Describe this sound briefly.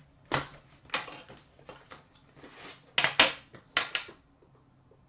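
Cardboard case and metal card tins handled and unpacked: a string of irregular clicks, taps and knocks with brief scrapes, as tins are lifted out and set down on a glass counter and a tin lid is worked open.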